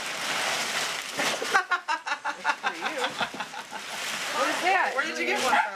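Crumpled newspaper packing rustling and crinkling as hands dig through a cardboard box, with a run of quick crackles about two seconds in.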